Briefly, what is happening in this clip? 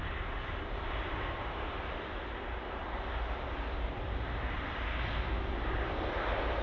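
Airbus A330-300 airliner's Rolls-Royce Trent 700 engines rushing as the jet rolls out on the runway just after touchdown.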